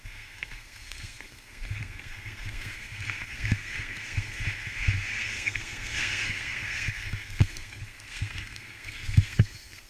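Skis sliding through deep powder snow with a steady hiss, over an uneven low rumble and dull thumps as the skier rides over the snow; the thumps are strongest near the end.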